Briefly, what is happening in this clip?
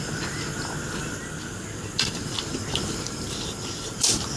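Close-miked crunching of crisp pani puri shells being bitten and chewed.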